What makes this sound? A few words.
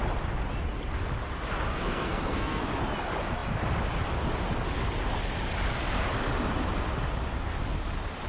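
ocean waves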